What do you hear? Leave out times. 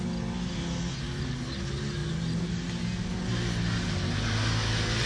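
Side-by-side buggy engine racing on a dirt track, its pitch rising and falling with the throttle.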